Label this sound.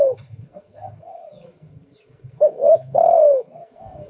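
dove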